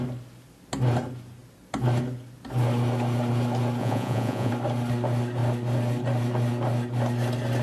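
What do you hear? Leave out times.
Bread machine's kneading motor turning its paddle through flour and water to form dough.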